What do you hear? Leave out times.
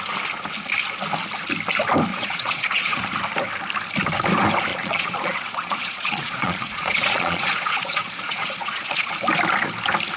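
Choppy sea water splashing and slapping against the bow of a moving sea kayak.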